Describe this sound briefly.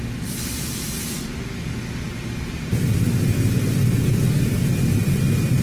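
CNC machine tools running with a steady hum, broken by two short bursts of hissing spray.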